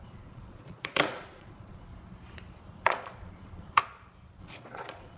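Small metal and plastic flip-key parts clicking sharply as they are handled and set down: four separate clicks spread over several seconds, the first two loudest.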